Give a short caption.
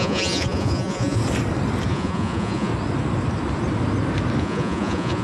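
Birds chirping in short irregular bursts over a steady low outdoor rumble.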